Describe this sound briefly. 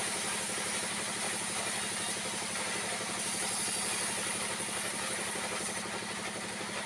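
Sawmill circular saw bench running steadily while boards are ripped lengthwise on it. A constant machine drone runs throughout, with the cutting noise swelling and easing as each board is pushed through the blade.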